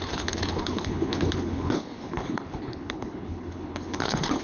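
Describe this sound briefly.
Aerial fireworks shells bursting: a long run of sharp bangs at irregular intervals, some in quick pairs, with a few longer stretches of hiss and crackle between them.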